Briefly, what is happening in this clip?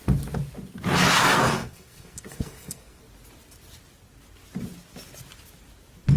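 Handling of a metal lathe height support and its fittings: scattered knocks and clunks of metal parts being set down and fitted together, with a few short stretches of scraping or sliding.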